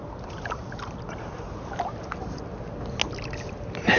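Small splashes and lapping water from a large threadfin held alongside a boat, then a louder splash with water streaming off as the fish is lifted out, about four seconds in.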